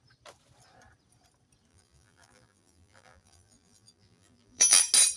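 Metal-on-metal clinking from a T-handle socket wrench working the bolts of a motorcycle engine. There are faint scattered clicks, then two sharp ringing clinks close together about four and a half seconds in.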